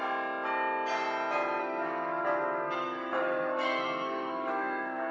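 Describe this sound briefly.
Church bells ringing, several bells of different pitch struck one after another, each left ringing over the next.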